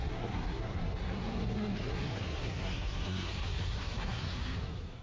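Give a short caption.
Jet ski engine running as the craft carves a circle on open water.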